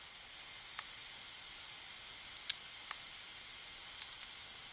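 Computer mouse clicking: a handful of short, sharp clicks at irregular intervals over a faint steady hiss.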